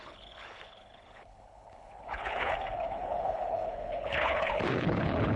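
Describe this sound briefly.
Film soundtrack: first a high tone that comes and goes in short breaks.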